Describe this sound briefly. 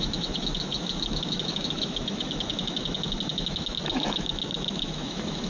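Night chorus of frogs and insects.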